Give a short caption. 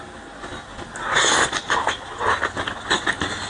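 Close-up eating sounds: irregular small clicks, crackles and mouth smacks of chewing and of fingers handling and stripping boiled leafy vegetable stems.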